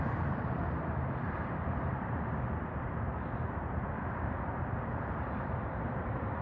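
Steady low outdoor background rumble; the perched raven does not call.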